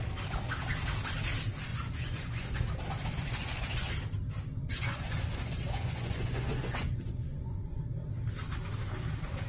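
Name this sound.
rubbing noise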